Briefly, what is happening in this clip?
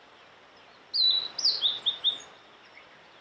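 Male blue-and-white flycatcher singing.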